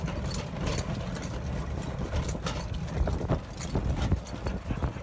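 Low, uneven rumble of a vehicle driving over a rough gravel path, with scattered knocks and rattles.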